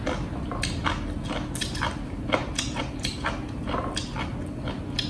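Monkeys biting and chewing food, heard as a quick, irregular run of crisp clicks and crunches over a faint low hum.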